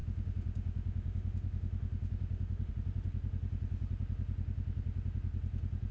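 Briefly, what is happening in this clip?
Side-by-side UTV engine idling steadily with an even, rapid low pulse while the vehicle stands still.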